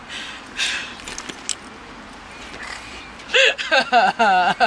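Soft breathy sounds and a few faint clicks, then about three and a half seconds in a woman breaks into loud, high-pitched laughter.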